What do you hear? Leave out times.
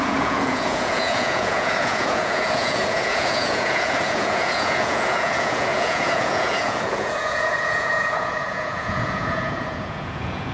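Electric passenger trains running on a multi-track main line, a steady rolling rumble throughout.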